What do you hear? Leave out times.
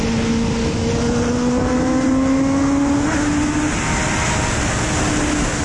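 Motorcycle engine running at cruising speed under heavy wind noise on the microphone.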